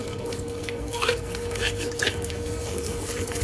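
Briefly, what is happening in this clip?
Hands rubbing and squeezing seasoning into the skin of a raw whole chicken: faint, irregular wet squishing sounds.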